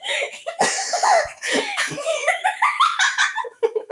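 Teenagers laughing hard in short, irregular bursts mixed with coughing, the coughing from a boy holding his shirt over his nose against the smell of a fart.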